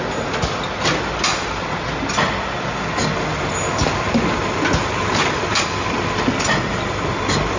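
Keck SK 11 packaging machine running: a steady mechanical hum from its motor and chain drive, with sharp metallic clacks at uneven intervals of about half a second to a second.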